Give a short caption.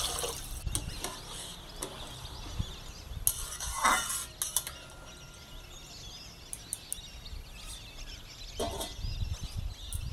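Water poured into a hot steel wok of dry-roasted moong dal, hissing loudly as it turns to steam.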